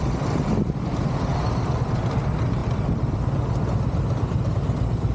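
Motor scooter engines running steadily, a low even drone with road and air noise over it.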